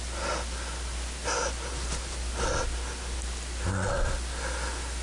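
A man breathing in sharply several times, gasps about a second apart, building up to a sudden loud sneeze near the end.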